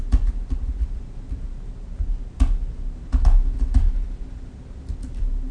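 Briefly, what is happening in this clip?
Typing on a computer keyboard: irregular key clicks in small clusters with pauses between them.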